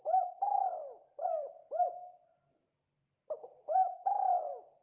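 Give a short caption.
Spotted dove (tekukur) cooing in repeated phrases.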